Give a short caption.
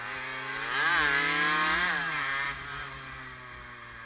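Small two-stroke single of a Yamaha DT50 motorcycle under way.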